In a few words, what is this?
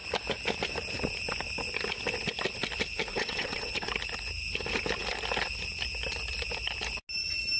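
snail shells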